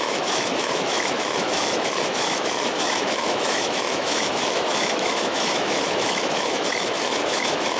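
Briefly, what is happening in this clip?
Bow drill at work: a wooden spindle driven back and forth by a bow, grinding in a wooden hearth board with an even rhythm of rasping strokes. It is drilling steadily for an ember.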